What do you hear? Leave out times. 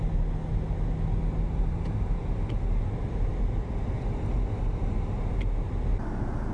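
Car driving, heard from inside the cabin: steady low engine and road rumble with a faint hum and a few light ticks.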